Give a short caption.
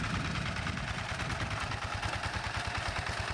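Hand tractor's single-cylinder diesel engine running steadily under load, pulling a plough through wet paddy mud.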